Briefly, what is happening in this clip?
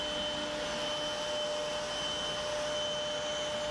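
Industrial blower running steadily: an even rush of air with a constant whine over it, typical of a CNC router's vacuum hold-down pump.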